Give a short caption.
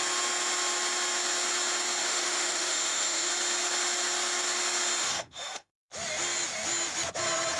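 Power drill with a thin bit drilling into an oiled steel part.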